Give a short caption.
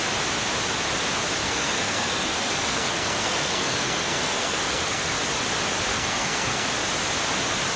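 Steady roar of airflow rushing over a camera mounted on an aircraft's wing in flight: a loud, even hiss that does not change.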